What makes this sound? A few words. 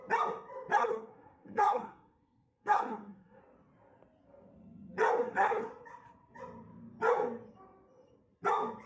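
dog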